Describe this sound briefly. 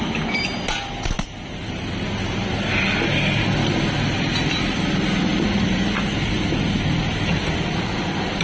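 Metal tools clinking and tapping against a scooter's exposed CVT variator and transmission parts. The clinks are scattered and sharp.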